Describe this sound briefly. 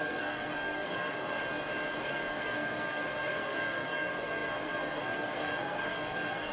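Diesel locomotive idling: a steady drone with a high, steady whine, over a constant hiss.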